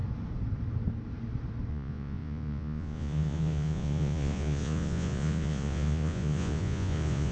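Boat running fast on open sea: the drone of triple 300 hp Mercury outboards under the rush of water and spray, with wind on the microphone. About two and a half seconds in, the sound turns brighter and a steady engine hum comes through.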